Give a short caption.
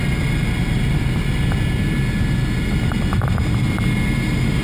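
Cabin noise inside a Eurocopter EC120 Colibri helicopter in flight: the steady noise of the turboshaft engine and rotors, with a fast low beat from the main rotor blades.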